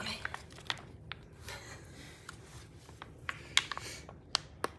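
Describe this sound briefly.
Plastic squeeze pouch of cat pudding being handled: irregular sharp crinkles and clicks, a dozen or so louder ones scattered over the stretch.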